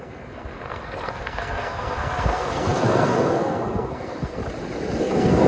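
Mediterranean waves washing up a pebble beach, the water and stones surging twice, about halfway through and again louder near the end.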